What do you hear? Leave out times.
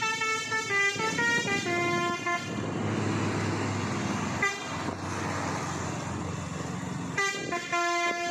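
Indonesian truck's multi-tone telolet horn playing a quick tune of stepped notes, in three runs with gaps.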